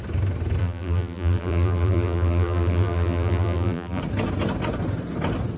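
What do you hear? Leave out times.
Sonalika tractor's diesel engine idling with a strong, pulsing low note.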